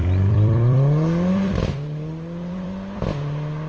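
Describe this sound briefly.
Mercedes-AMG A45's turbocharged 2.0-litre four-cylinder through its exhaust.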